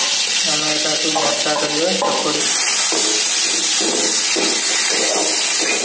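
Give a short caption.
Mashed potato frying in hot oil in a steel pan, sizzling steadily as a spatula stirs and scrapes it around the pan.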